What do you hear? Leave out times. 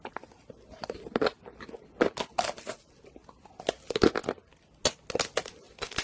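Biting into chocolate-coated ice cream bars: the hard chocolate shell, studded with nut pieces, cracks and crunches in many sharp, irregular snaps, with chewing between bites.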